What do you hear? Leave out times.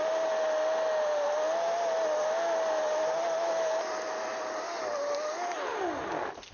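EGO 56-volt cordless electric chainsaw cutting through a holly trunk: a steady high motor whine that wavers slightly in pitch under load.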